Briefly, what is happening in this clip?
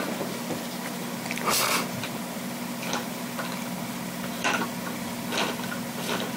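Plastic toy cups knocked and tapped by a baby's hand: a few scattered clacks.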